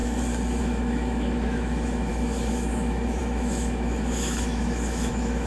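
Steady low background hum, with a few faint brief rustles about four seconds in.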